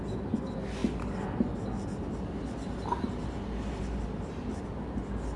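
Marker pen writing on a whiteboard: scratchy strokes and small taps of the tip against the board, over a steady low hum.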